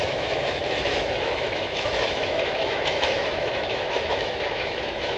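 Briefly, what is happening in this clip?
Freight train of tank wagons rolling away, the wheels clacking over rail joints in a regular rhythm while the rumble slowly fades with distance.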